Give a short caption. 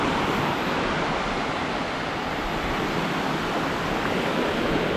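Small sea waves breaking and washing up a sandy shore in a steady, swelling hiss.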